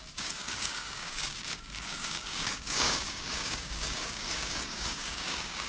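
Thin plastic carrier bag crinkling and rustling as it is untied and pulled open by hand, with a louder rustle about two and a half seconds in.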